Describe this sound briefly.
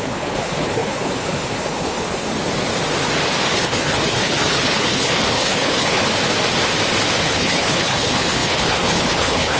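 Waterfall.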